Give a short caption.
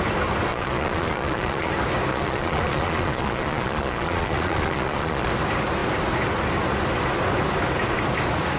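Steady rain falling, an even hiss with the odd nearer drop ticking.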